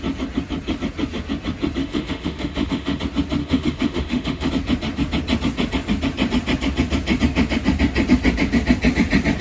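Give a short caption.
LMS Royal Scot class steam locomotive 46100, a three-cylinder 4-6-0, working hard as it approaches and passes.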